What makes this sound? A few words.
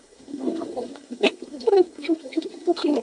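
butchering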